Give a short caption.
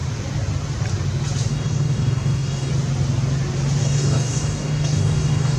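Steady low vehicle rumble.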